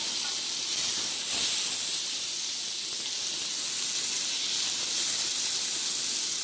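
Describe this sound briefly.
A pat of butter going into a hot frying pan and sizzling as it melts, greasing the pan for pancakes.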